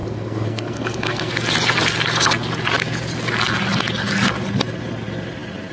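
Car tyre slowly rolling over green citrus fruits, the peel crackling and popping with sharp cracks about three and a half seconds in, over the steady hum of the idling car engine. The sound cuts off abruptly near the end.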